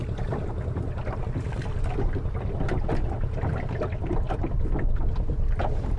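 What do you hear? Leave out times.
Wind rumbling on the microphone over water lapping against the hull of a small anchored boat.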